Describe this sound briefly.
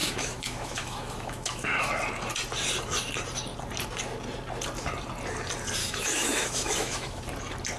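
Close-miked eating.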